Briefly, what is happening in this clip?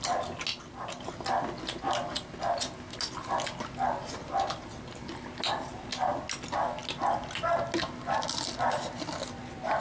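Close-miked chewing of fried street food such as crispy chicken skin and fishballs.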